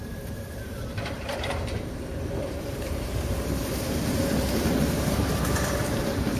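Tatra tram rolling past close by on snow-covered curved track, its rumble growing louder as it nears. A steady high whine runs under it and rises in pitch near the end. There is a short clatter of clicks about a second in.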